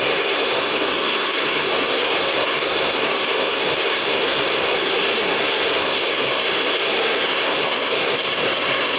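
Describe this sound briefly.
Dumore toolpost grinder motor starting up.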